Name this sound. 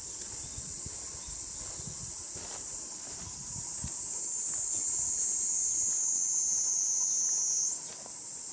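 insects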